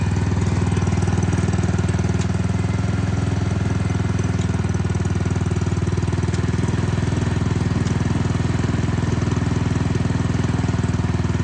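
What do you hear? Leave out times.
Engine of an old Shiraishi Koki tracked snowblower running steadily.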